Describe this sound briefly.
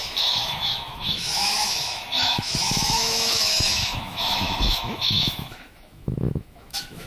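Toy forklift's small electric motor and gearbox whirring in several bursts with short pauses, as it is driven and its forks moved by remote.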